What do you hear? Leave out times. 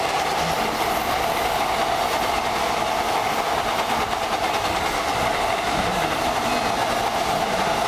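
Yamanote Line electric commuter train running on the track, a steady rumble of wheels on rail with a strong steady hum.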